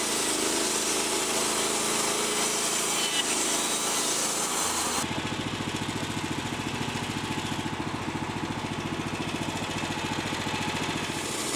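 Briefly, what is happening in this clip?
Portable bandsaw sawmill running, its engine driving the band blade through a black cherry log in a steady cut.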